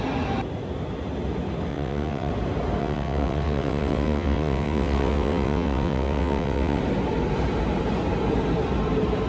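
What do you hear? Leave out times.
Berlin S-Bahn electric trains under the station's glass roof. First comes the steady running sound of a train standing at the platform with a faint motor whine.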